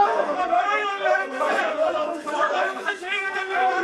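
Only speech: several people talking over one another in a heated argument, with no single voice clear.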